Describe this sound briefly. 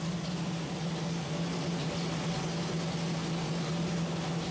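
Small-block Chevrolet 427 V8, built for 600 hp, running on an engine dyno at a steady speed with no revving. It holds one constant low tone with an even level.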